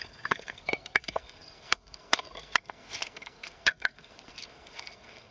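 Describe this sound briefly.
A hatchet chopping kindling on a wooden stump: many sharp chops and cracks of wood splitting, at an uneven pace with short clusters of quick strikes.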